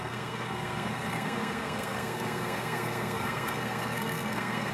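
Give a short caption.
Metal lathe running steadily while a twist drill in the tailstock bores a hole into the spinning part: a steady hum from the motor and drive with the scrape of the cutting and faint scattered ticks.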